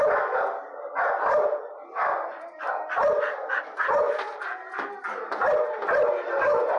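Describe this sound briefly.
Dogs barking in an animal shelter's kennel block: a near-continuous run of barks from several dogs.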